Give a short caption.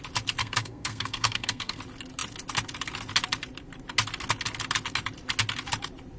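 Fast typing on a computer keyboard: a quick, steady stream of key clicks broken by a few short pauses.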